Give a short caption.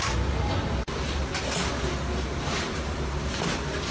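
Joints popping during chiropractic manipulation.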